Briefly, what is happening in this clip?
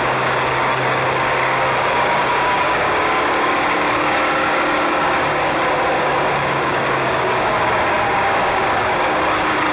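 Kawasaki inline-four sport motorcycle being ridden at speed, its engine note rising and falling slowly with the revs, under a heavy, steady rush of wind on the bike-mounted microphone.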